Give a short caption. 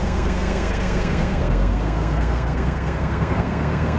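Diesel engine of a Scania N94UD double-decker bus, heard from the upper deck with road noise while the bus is under way. The engine note shifts in steps several times as it changes speed.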